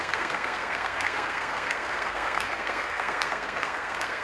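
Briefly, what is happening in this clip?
A roomful of people applauding: steady, dense clapping from many hands.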